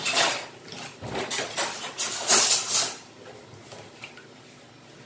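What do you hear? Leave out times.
Kitchen knife cutting and scraping through a fish on a board over a stainless steel sink, with irregular clatters and scrapes of the blade and board against the metal.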